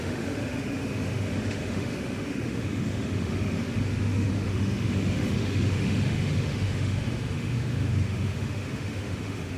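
Electric multiple unit train running along the station platform: a steady rumble of wheels and running gear, with a faint steady high whine over it.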